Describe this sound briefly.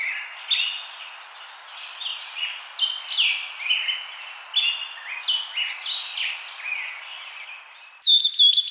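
Birds chirping and singing, with fast trills.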